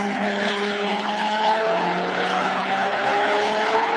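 Several GT race cars' engines running hard through a corner, their notes rising in pitch as they accelerate, several engines heard at once.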